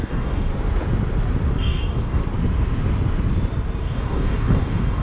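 Wind buffeting the microphone of a moving motorbike, over the rumble of the bike and street traffic. There is one short high beep about one and a half seconds in.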